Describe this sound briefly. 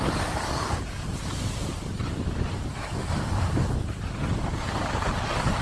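Wind buffeting a handheld DJI Pocket 2's microphone while skiing downhill, a steady low rumble.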